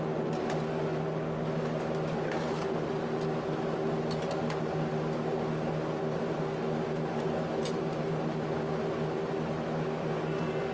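Steady hum of an electric fan running, with a few scattered light clicks and taps as parts are handled inside an open computer case.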